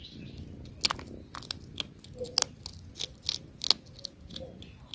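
Hedgehog chewing dry cat food kibble: a faint, irregular run of sharp crunches for about three seconds, easing off near the end.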